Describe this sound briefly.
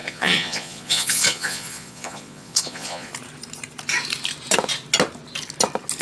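Hands eating rice and fish curry from stainless steel plates: scattered clinks and taps on the steel as food is scooped and mixed, with chewing.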